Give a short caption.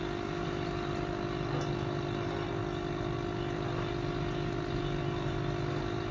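Aquarium air pump humming steadily, with air bubbling up through the water of a goldfish bowl.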